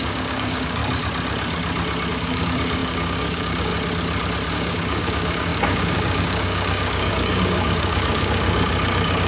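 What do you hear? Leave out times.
JCB 3DX backhoe loader's Kirloskar diesel engine idling steadily.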